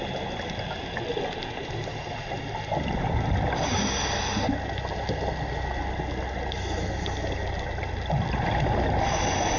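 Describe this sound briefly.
Underwater ambience picked up by a diving camera.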